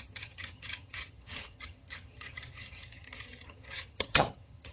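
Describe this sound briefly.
Paper pages of a paperback book being flipped and riffled by hand: a run of quick papery flicks and rustles.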